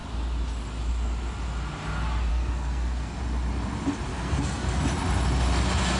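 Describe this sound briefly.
Class 172 Turbostar diesel multiple unit moving off and running past over the level crossing.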